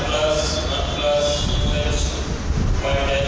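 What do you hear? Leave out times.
A man's voice speaking in a lecture, over a steady low rumble.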